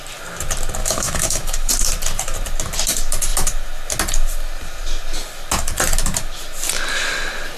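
Typing on a computer keyboard: a run of irregular keystrokes, several a second, with a few louder key presses among them.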